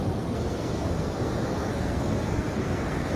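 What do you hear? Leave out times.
Ocean surf breaking on a sandy beach.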